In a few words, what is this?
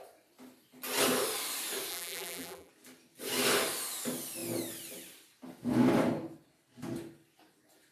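drill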